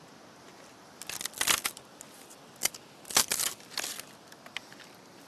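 Dry willow branches snapping and cracking as they are broken apart by hand for firewood: a quick run of sharp cracks about one and a half seconds in, then several more single snaps over the next few seconds.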